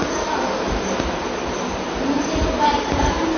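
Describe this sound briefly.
A cricket trilling faintly in one steady, high-pitched note, with faint rustling of a polythene grafting strip being wrapped tight around a mango graft.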